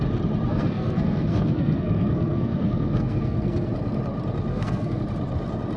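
Small outboard motor running steadily at trolling speed, a low even drone with a thin steady whine above it.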